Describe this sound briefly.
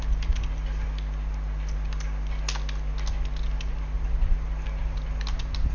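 Computer keyboard typing: scattered keystrokes, including a run of repeated arrow-key presses.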